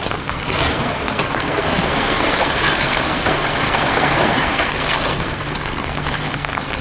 lighthouse, Novigrad - rain, seawaves, umbrella
walk around lighthouse when the raindrops poured down from marvelous, endlessly morphing clouds, seawaves, white rocks and all the spaces in-between, umbrella with two layers
Novigrad, Croatia